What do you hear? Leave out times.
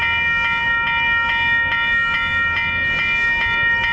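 Railroad grade-crossing warning bells ringing steadily and without a break, the signal that a train is approaching and the crossing gates are coming down.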